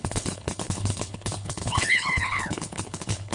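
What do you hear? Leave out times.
Ground-launched consumer firework cakes going off: a rapid, continuous string of sharp pops and crackles.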